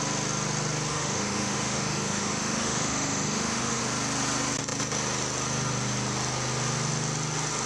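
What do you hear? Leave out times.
Propane-powered floor burnisher's small engine running steadily as its pad spins over a tile floor, a constant hum with a high hiss on top.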